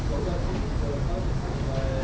Köln, Maastrichter Str., backyard balcony - balcony, plumber, artificial thunderstorm
Tue 05.08.2008, 12:20
a plumber tries to repair the water-tap in my bathroom, producing a mess first, then blaming others about it. meanwhile, a plane crosses, and a heavy thunderstorm comes out of the film studio's open window below. the sky is blue and it's hot...
Köln, Deutschland, 5 August 2008, ~12:00